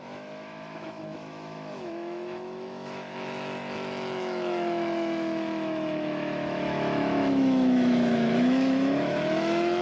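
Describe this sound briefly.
Holden VT Commodore SS V8 doing a burnout: the engine is held at high revs while the rear tyres spin and squeal against the pad.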